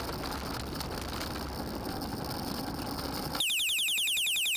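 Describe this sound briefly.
Wind buffeting the microphone of a bicycle-mounted camera while riding in traffic, a loud low rumble.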